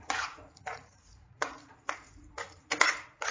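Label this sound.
spatula and pan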